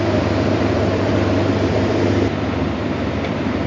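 A pushboat's engine running steadily as it shoves a work barge: a low, even drone with a strong hum, which drops a little, suddenly, about two and a half seconds in.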